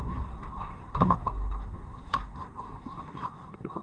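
Fingers scratching at and peeling an adhesive sticker off a car's steel chassis rail: scattered small clicks and scrapes. A low rumble under them fades out about two seconds in.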